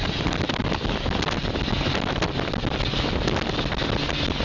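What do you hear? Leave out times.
1963 Ford Thunderbird race car's engine running at speed on track, heard from the open cockpit. Wind buffets the microphone over a steady roar.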